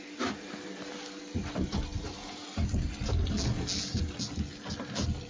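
Water splashing and trickling as a small boat's bilge pump drains it, the pump motor a faint steady hum underneath. Scattered knocks and low thumps start about one and a half seconds in.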